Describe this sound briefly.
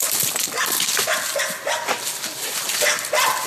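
Pit bull tugging and thrashing on a springpole rope toy, making short growling sounds, while dry leaf litter crunches and rustles under its feet in frequent short crackles.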